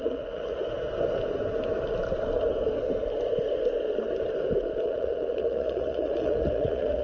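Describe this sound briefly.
Dense, steady underwater noise of water moving past the microphone.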